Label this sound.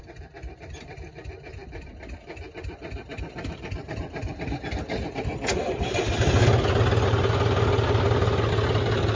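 tractor engine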